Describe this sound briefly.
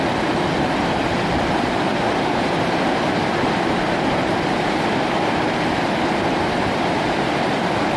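Whitewater river rapids rushing over boulders: a steady, even rush of fast water.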